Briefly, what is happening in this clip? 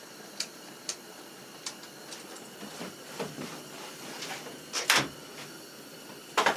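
Scattered knocks, bumps and clicks of people moving about and handling things inside a small wooden hunting blind, over a steady low hiss.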